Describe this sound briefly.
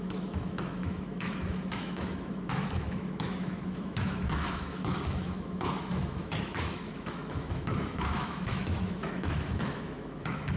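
Football being volleyed against a wall again and again: a long, irregular series of sharp thuds as the foot strikes the ball and the ball hits the wall, without a bounce on the ground.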